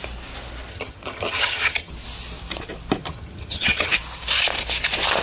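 Pages of a picture book being handled and turned by hand: a series of soft paper rustles and short crinkles and taps, busiest in the second half.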